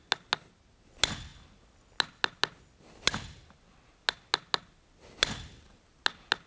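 Hammer striking a steel splitting iron held against a paving stone, with a ringing metallic clink at each blow. The blows come in a steady pattern of three quick light taps followed by one heavier strike, about every two seconds. The last heavy strike near the end splits the stone.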